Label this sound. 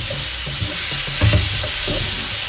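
frying vegetables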